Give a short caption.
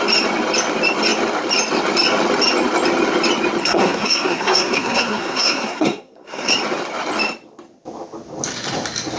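Peugeot Frères hand-crank box coffee grinder grinding whole coffee beans.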